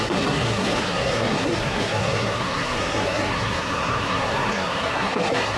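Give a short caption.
Running sound of a refurbished JR West 207 series 1000 subseries electric train, its Toshiba VVVF inverter and traction motors giving a whine that rises slowly in pitch as it picks up speed.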